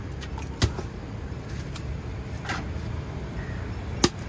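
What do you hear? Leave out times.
Big knife chopping through a large catla fish onto a wooden log chopping block: about a dozen sharp, irregularly spaced strikes over a steady low rumble.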